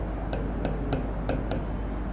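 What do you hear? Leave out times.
Pen tip tapping and scraping on the screen of an interactive display board while a word is written by hand: a series of light, irregular ticks over a faint low hum.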